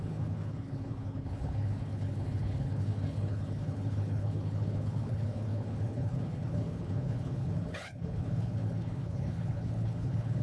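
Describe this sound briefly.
Diesel bus engine running steadily at highway speed, heard from inside the driver's cab, with two brief breaks in the sound.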